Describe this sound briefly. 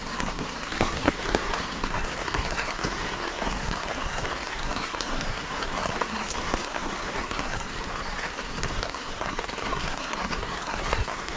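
Steady rain falling.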